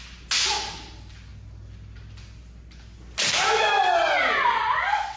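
Bamboo shinai striking kendo armour: a sharp crack that rings briefly in the hall. About halfway through comes another strike with a long, drawn-out kiai shout that falls in pitch, and a further crack comes near the end.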